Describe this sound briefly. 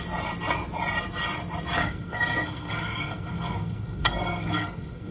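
Metal spatula scraping along the edges and under a crisp dosa on a nonstick dosa tawa, loosening it from the pan.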